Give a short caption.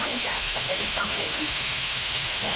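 Sliced beef sizzling with a steady hiss in a hot nonstick wok as it is stir-fried with a spatula.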